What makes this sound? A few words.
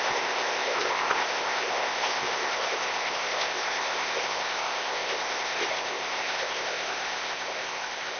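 creek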